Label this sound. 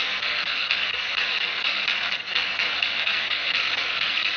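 spirit box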